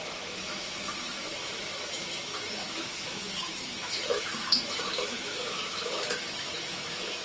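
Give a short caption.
A thin stream of water runs from a washbasin tap into the sink with a steady splashing hiss.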